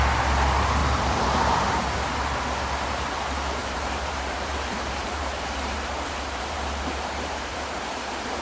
near ruppichteroth, bridge over river bröl
near: river Bröl. Background: cars passing on valley road.
recorded june 25th, 2008, around 10 p. m.
project: "hasenbrot - a private sound diary"
Ruppichteroth, Germany